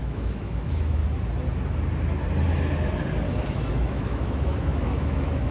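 City street traffic noise, with the low rumble of a vehicle engine running close by from about half a second in.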